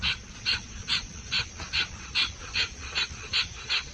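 A dog panting faintly, about two and a half quick, even breaths a second.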